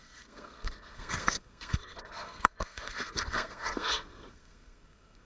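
Footsteps crunching and rustling through dry fallen leaves and twigs, with a few sharp snaps. The sound starts about a second in and stops about four seconds in.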